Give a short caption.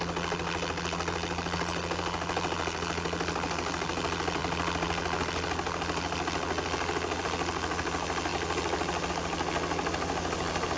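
Air ambulance helicopter's rotor chop and turbine whine, coming in to land and slowly growing louder.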